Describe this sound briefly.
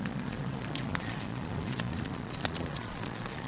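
Sparse, irregular raindrop ticks close to the microphone over a steady hiss.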